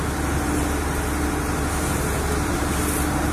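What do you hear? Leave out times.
A boat's engine running steadily under way, heard from on board as a constant low drone with a steady hum in it.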